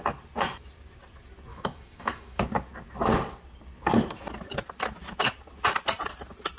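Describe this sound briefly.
Clicks and clinks of an aluminum hinge bracket and small bolts being handled and set against a hard plastic ATV storage lid.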